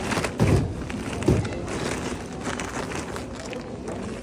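Large woven-plastic shopping bag rustling as items are packed into it. Two dull thumps land within the first two seconds, over steady background noise.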